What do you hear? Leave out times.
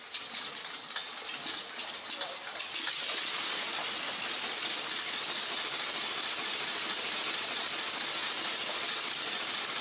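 Radial engine of a Spirit of St. Louis replica monoplane catching just after being hand-propped.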